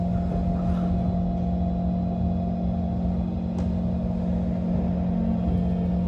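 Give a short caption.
Kawasaki C151 MRT car heard from inside: a steady electrical hum over low rumble.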